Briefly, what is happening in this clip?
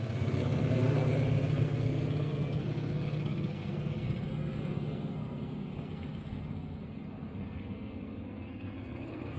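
Antonov An-2 biplane's nine-cylinder radial engine and propeller droning as the plane flies away after a low pass.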